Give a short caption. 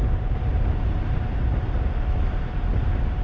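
Wind rushing hard over the microphone of a 3000-watt DIY electric bike ridden at a steady fast cruise, with the electric motor's steady, unchanging whine beneath it.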